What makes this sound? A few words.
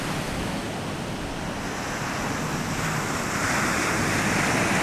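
ocean surf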